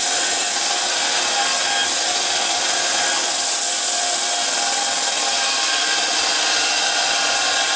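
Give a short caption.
Small bench belt sander running steadily, a steel knife blade held against the belt to grind its bevels.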